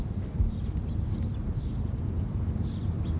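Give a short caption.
Outdoor background in a garden.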